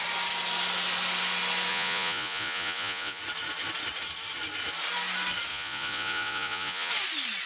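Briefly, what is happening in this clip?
Angle grinder grinding steel, cutting out a slot between a row of drilled holes in a 10 mm steel plate held in a vise. The motor's pitch wavers as the disc bites.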